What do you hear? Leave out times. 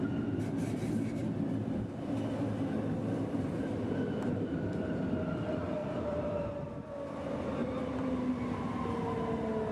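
Electric Rhaetian Railway train running along the Bernina line.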